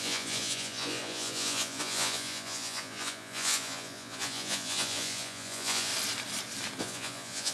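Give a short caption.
Disposable diaper rustling and crinkling as hands fit it, with irregular small crackles.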